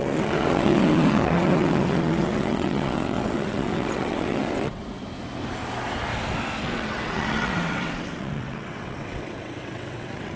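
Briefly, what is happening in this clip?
Boeing 737-800 (BBJ2) CFM56-7 turbofans at high thrust on the takeoff roll: a loud jet roar with buzzing fan tones that waver and glide in pitch.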